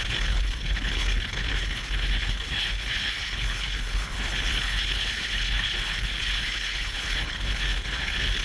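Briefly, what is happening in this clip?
A motorcycle on the move: steady wind rush over the microphone with a low engine and road rumble underneath.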